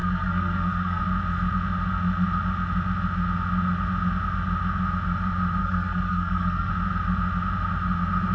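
Off-road race truck's engine idling steadily, heard from inside the cab, with a steady high whine over it.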